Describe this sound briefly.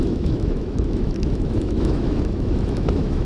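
Wind buffeting the microphone of an action camera worn by a snowboarder riding down through snow, a steady rumble, with the lighter hiss of the board sliding over the snow.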